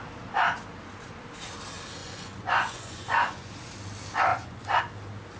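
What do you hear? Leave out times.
A dog barking.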